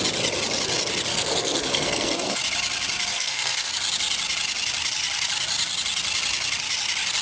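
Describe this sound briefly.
Battery-powered toy bird's small electric motor whirring steadily as its plastic wings flap while it circles on a thread.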